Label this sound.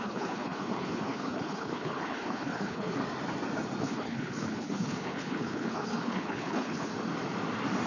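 freight train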